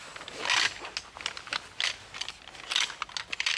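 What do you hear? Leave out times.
Folding camping cot being unpacked.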